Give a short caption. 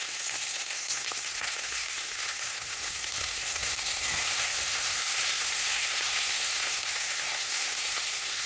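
Bone-in chicken pieces sizzling as they fry in a stainless steel pot while being stirred with a wooden spoon, with a few sharp knocks of the spoon against the pot.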